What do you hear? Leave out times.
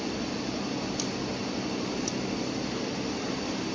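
Steady drone of running workshop machinery, unchanging throughout, with a few faint clicks of wire ends being twisted together by hand.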